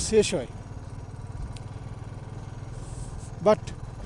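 Motorcycle engine running steadily while riding at an even road speed, a low unbroken drone.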